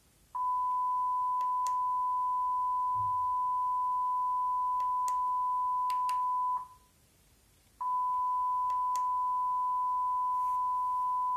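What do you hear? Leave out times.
Steady single-pitch line-up test tone from a satellite TV test channel showing colour bars.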